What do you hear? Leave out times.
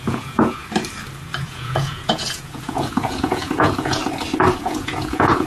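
Wire hand whisk beating thick cake batter in a mixing bowl.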